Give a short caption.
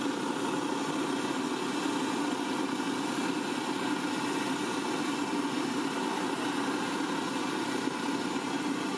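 A steady mechanical hum at a constant pitch, unchanging throughout.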